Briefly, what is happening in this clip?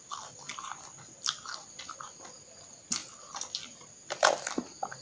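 Crisp bites and chewing of raw round green eggplant: irregular crunches.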